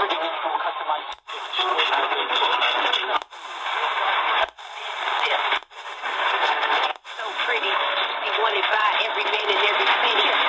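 Distant AM stations' talk coming from the small speaker of a C.Crane CC Skywave portable radio on the evening mediumwave band, thin and cut off above and below like telephone audio. It is broken by five brief silent dropouts as the radio is stepped up from 1650 to 1680 kHz, where it settles on WPRR, Grand Rapids.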